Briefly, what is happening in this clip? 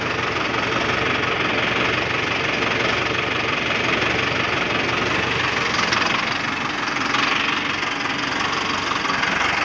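Mahindra Arjun 555 tractor's diesel engine idling steadily at about 1,000 rpm.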